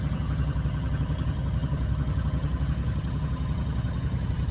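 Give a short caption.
Homebuilt bandsaw mill's engine running steadily under load as the band blade saws lengthwise through a log.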